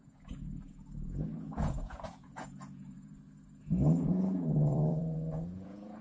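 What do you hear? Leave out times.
Car engine revving up and down under load on a muddy, rutted track.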